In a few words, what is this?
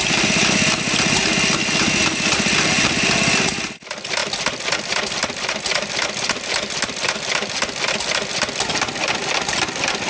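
stationary engine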